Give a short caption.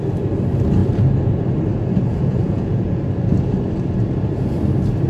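Steady low rumble of a car's engine and tyres heard from inside the moving car.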